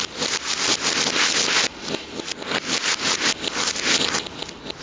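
Fountain firework's hissing, crackling spray of sparks played backwards: a rapid string of spurts, several a second, each swelling and then cutting off abruptly.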